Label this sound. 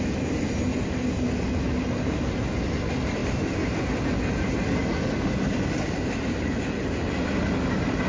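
freight train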